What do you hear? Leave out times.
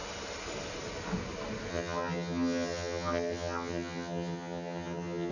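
Steady hiss of steam and running noise in the cab of a Cape Government Railways 6th Class steam locomotive, with faint voices in the background.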